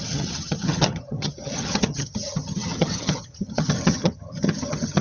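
Irregular knocks, scrapes and rustling as objects are moved by hand and set down on a tiled floor.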